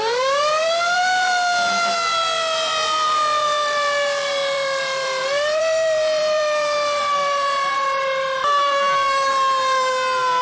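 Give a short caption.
Fire engine sirens wailing as the fire trucks pass, loud.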